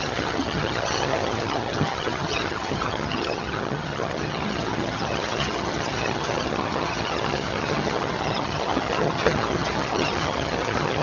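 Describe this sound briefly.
Small waves lapping and splashing against a small boat's hull, a steady wash of water.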